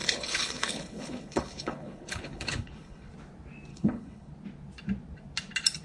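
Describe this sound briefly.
Small metal throttle-body parts and hand tools clicking and clinking on a workbench as they are handled and fitted.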